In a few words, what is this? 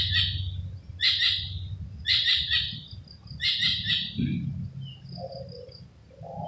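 bird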